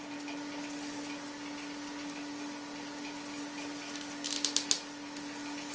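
Hands twisting and tying off a stuffed collagen-cased sausage with twine: soft handling noise, with a quick cluster of sharp clicks about four and a half seconds in, over a steady low hum.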